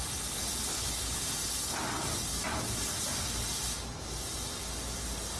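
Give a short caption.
Steam locomotive hissing steadily with steam while it stands on a turntable.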